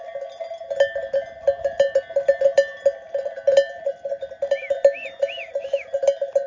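Many sheep bells on a flock clanking together in a dense, irregular jangle. Four short high chirps sound about halfway through.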